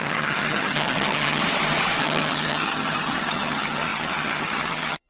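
Steady rush of running water, like a small forest stream, cutting off suddenly about four and a half seconds in and giving way to a fainter hiss.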